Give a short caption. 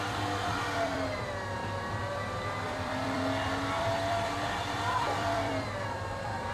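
Electric meat grinder running as it extrudes cheese-stick dough, a steady motor whine over a low hum.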